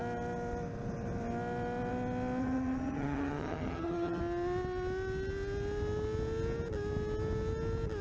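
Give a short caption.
Kawasaki ZX-10R inline-four racing motorcycle engine heard from on board at full racing pace, with wind rush. The engine revs climb hard with quick upshifts that drop the pitch in sudden steps.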